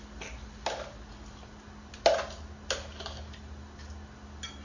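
A few light clicks and taps of a fork against a plastic container and a plate as guacamole and broccoli salad is scraped out onto the plate, the sharpest tap a little over two seconds in.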